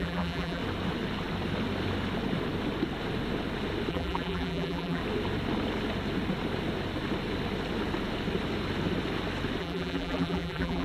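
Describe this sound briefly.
Boat under way on open water: a steady motor hum under the rush of water along the hull and wind buffeting the microphone.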